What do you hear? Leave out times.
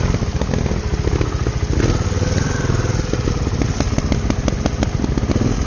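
Trials motorcycle engine being ridden at low speed over a rough forest trail, its revs rising and falling with the throttle.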